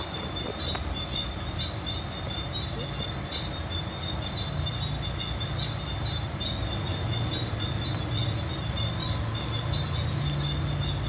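Two sugar gliders nibbling pork from fingertips, with faint scattered clicks of their chewing. Under it runs a steady low hum and a continuous high-pitched chirring.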